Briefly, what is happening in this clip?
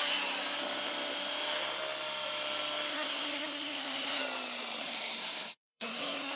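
Align T-Rex 550 electric RC helicopter hovering and manoeuvring low: a steady, high-pitched whine from its motor and spinning rotors, wobbling in pitch briefly a few times.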